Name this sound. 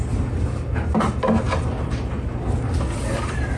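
knock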